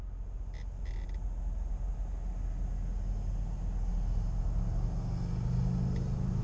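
Vehicle engine idling, heard from inside the cab as a steady low rumble and hum. A few faint short high chirps sound about a second in and again near the end.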